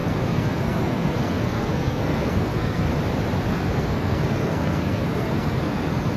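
Steady, even roar of falling water: the underground waterfall of the Trigrad River inside Devil's Throat Cave.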